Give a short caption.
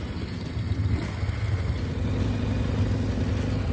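V-twin chopper motorcycles riding, the engines running under way with the note rising and falling.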